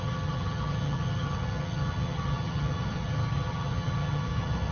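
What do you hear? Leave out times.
Steady drone inside a moving cable car cabin.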